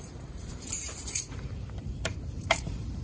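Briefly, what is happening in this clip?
Keys jingling on a key ring held in the hand.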